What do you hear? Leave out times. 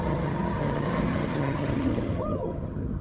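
2023 Ford Mustang GT's 5.0-litre V8 accelerating hard inside a tunnel, loud and echoing, its note climbing steadily.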